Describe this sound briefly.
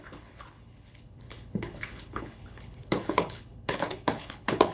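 Metal spoon knocking and scraping against a plastic bowl while salmon pieces and shrimp are stirred through a wet marinade.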